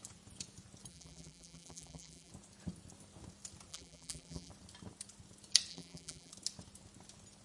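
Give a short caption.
Wood fire burned down to glowing embers, crackling with irregular small pops and snaps over a steady low hum.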